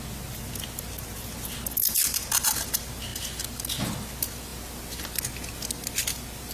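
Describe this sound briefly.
Plastic packaging of communion bread and juice crinkling and clicking as it is handled and opened.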